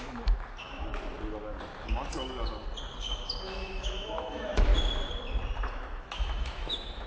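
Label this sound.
table tennis ball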